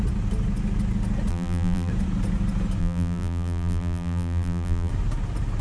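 Engine of an open safari game-viewing truck running steadily, heard from on board, with a low hum that drops away about three seconds in.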